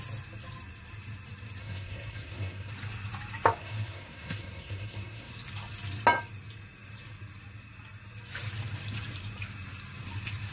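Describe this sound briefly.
Kitchen tap running onto a frying pan in a stainless steel sink as the pan is rinsed by hand.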